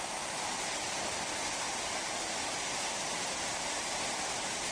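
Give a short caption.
Waterfall: a steady, dense rush of falling water.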